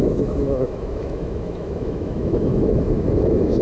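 Low, steady wind rumble buffeting a helmet-mounted microphone while riding a motorbike.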